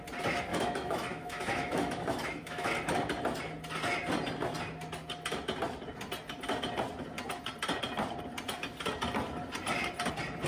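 Factory machinery clattering with rapid, irregular clicks and knocks over a steady low hum.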